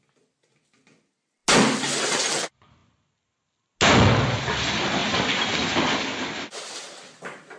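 A pressurised bottle of cola stabbed with a knife and bursting open in loud rushes of spraying fizz: a sudden blast about a second long, then a longer one of about three seconds that fades out.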